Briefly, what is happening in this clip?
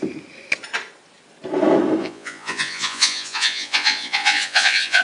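Cutlery and crockery clinking.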